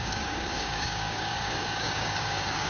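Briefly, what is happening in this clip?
Electric pressure washer running steadily with a motor hum, its high-pressure water jet hissing against the fins of a car aircon evaporator being cleaned. A few brief sharp ticks come through on top.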